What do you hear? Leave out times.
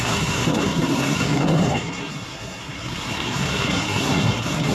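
Motorcycle engine running at low speed.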